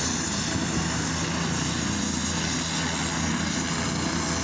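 Air ambulance helicopter on the ground, its turbines and main rotor running at full speed just before lift-off: loud and steady, with no change in level.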